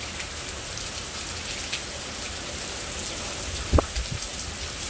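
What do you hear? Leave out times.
Steady thunderstorm rain falling on surfaces.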